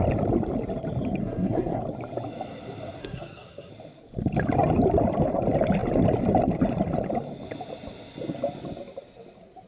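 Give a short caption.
Diver breathing underwater through a regulator: a faint hissing inhale.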